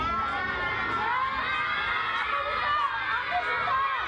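A crowd of young children shouting and cheering together, many high voices overlapping at once.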